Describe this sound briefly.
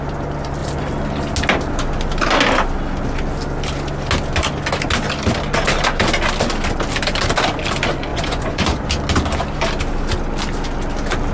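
Longline being hauled aboard a fishing boat: a steady engine drone runs underneath, with frequent clicks, clanks and knocks of gear on deck and a few louder clattering bursts.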